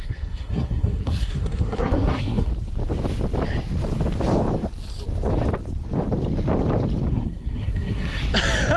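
Wind buffeting the microphone: a loud, steady low rumble throughout, with faint voices under it.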